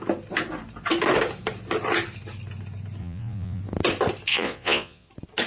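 Irregular clicks, taps and crackles as a baby handles a small object against the plastic tray and bowl of her high chair, coming in clusters with a pause in the middle.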